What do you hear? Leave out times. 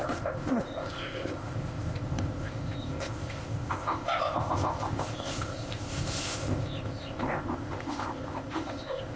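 Chickens clucking.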